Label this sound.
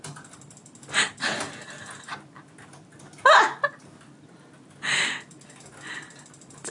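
dog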